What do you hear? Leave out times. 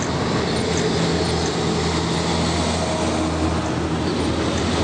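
Modern farm tractors, among them a Massey Ferguson and a John Deere, driving past one after another with their diesel engines running and their big tyres on tarmac, with cars passing between them.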